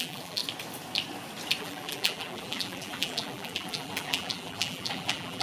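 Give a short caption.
Subway station ambience: a steady hiss and rumble with irregular sharp ticks.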